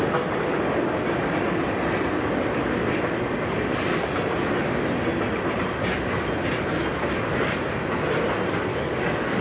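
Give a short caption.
Freight train cars (tank cars, a covered hopper and boxcars) rolling past close by, a loud steady rumble of steel wheels on rail with repeated clicks through it.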